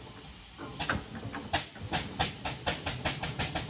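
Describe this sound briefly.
Fowler steam roller with a steady hiss of steam.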